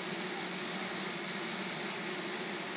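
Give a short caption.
Steam locomotive and passenger coach moving slowly past: a steady hiss of steam over a low rumble.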